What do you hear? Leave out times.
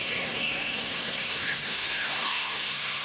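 Great Western Railway 1400 class 0-4-2 tank engine No.1450 steaming past at low speed, with a loud, steady hiss of steam.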